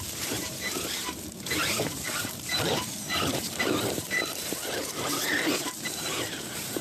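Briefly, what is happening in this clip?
RC rock bouncer crawling over rocks: its electric drivetrain whines in irregular bursts, while the tyres scrabble and the tube chassis knocks and scrapes on rock.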